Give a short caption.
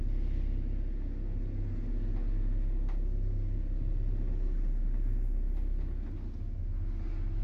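A 1992-built apartment-block lift travelling between floors: a steady low hum and rumble from the moving car.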